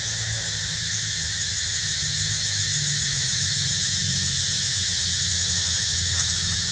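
Cicadas droning steadily in a dense, shimmering chorus, over a low steady hum.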